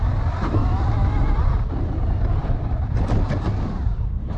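Surron Storm Bee electric motocross bike being ridden: a whine from the electric motor and drivetrain rises and falls with the throttle, over a heavy low rumble of wind on the microphone. A few sharp knocks come from bumps about three seconds in.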